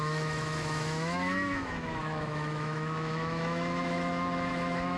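Snowmobile engine running at cruising speed, heard from on board the machine. About one and a half seconds in it revs up briefly and drops back, then holds steady and slowly climbs again.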